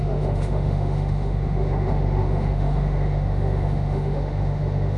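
Interior running noise of a BTS Skytrain EMU-A1 car in motion: a steady low rumble and hum from the train running along the track.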